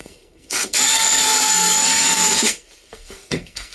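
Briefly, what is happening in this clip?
Milwaukee Fuel cordless drill driving a screw into the wooden backrest of a chair. A brief blip of the trigger comes first.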